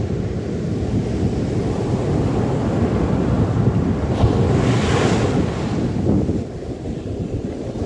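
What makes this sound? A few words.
ocean waves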